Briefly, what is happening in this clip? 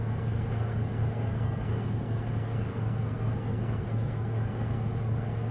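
Miyako MAW-12QS 12 kg washing machine spinning a load of clothes: the motor and drum give a steady low hum with a spinning rush above it, unchanging throughout.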